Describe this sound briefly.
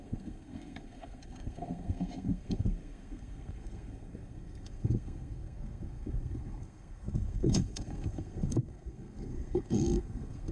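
Underwater water noise heard through a camera's waterproof housing: a muffled low rumble with louder bursts of swirling water.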